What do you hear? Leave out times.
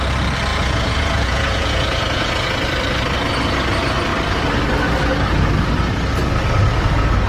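Safari jeep engine running steadily as it drives along a dirt track, heard from on board.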